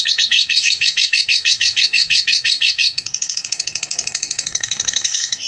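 Lovebird ngekek: a long, rapid chattering trill of sharp high notes, about ten a second. The run changes to a different run about three seconds in and breaks into slower separate chirps near the end.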